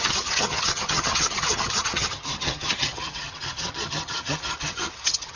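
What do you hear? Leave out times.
Hand pruning saw cutting through a small green tree trunk in quick, even back-and-forth strokes.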